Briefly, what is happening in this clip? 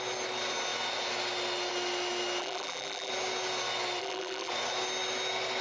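Craftsman 3x21-inch variable-speed belt sander running steadily, its motor whine and belt noise holding with a few slight dips in pitch.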